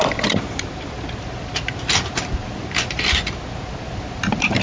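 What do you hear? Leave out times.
Hard plastic action figures clicking and clacking in irregular clusters as they are picked up, moved and set down.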